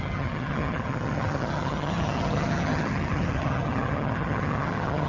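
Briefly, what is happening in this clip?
Street traffic: cars driving past, a steady mix of engine and tyre noise that slowly grows louder.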